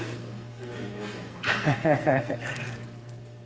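Indistinct men's speech in two short stretches, over a steady low hum.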